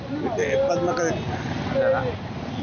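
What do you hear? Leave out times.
A man speaking in short, halting phrases, with steady street traffic noise underneath.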